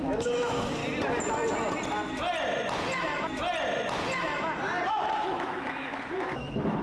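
Badminton doubles rally: rackets hitting and smashing the shuttlecock with sharp cracks, and players' shoes squeaking on the court mat as they move.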